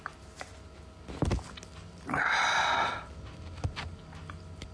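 A man's breath blown out hard in one long sigh, lasting under a second, about halfway through, against the burn of a habanero he has just eaten. A soft low thump comes just before it.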